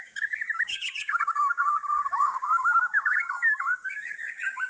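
White-rumped shama singing close up: a loud, continuous fast warble of rapid chattering and trilling notes. Near the end it turns to a run of repeated sweeping notes.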